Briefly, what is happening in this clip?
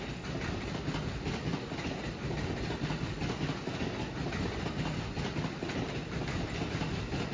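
New Jersey Transit Multilevel push-pull train sounding two short horn blasts from its cab car as it approaches.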